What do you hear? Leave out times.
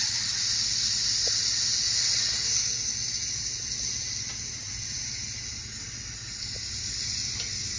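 Ultrasonic dental scaler working on the teeth.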